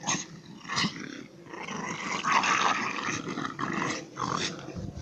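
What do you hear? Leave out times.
Two dogs growling as they play-fight.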